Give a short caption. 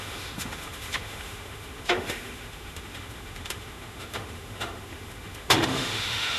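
Maple sap boiling hard in a wood-fired evaporator pan: a steady low rumble.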